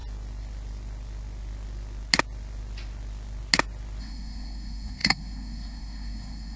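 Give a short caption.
Computer mouse clicking.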